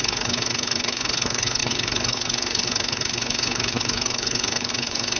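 Film projector running: a steady, fast mechanical clatter over a low hum, unchanging throughout.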